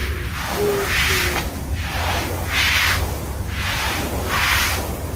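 Water sprinkler spraying over soil-filled seedling trays, its hiss swelling and fading about every two seconds as the spray sweeps past. A faint low steady note repeats in short pieces during the first second and a half.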